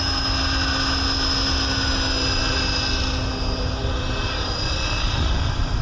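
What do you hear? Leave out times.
Align T-Rex 550E electric RC helicopter in flight.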